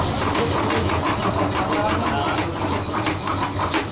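Metal ladle scraping and knocking against a steel wok as chickpeas are stirred and tossed, about four strokes a second, over a steady low hum.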